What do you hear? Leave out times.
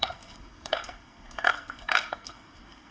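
Kitchen utensils clinking against dishes: four short, sharp clinks with a brief ring.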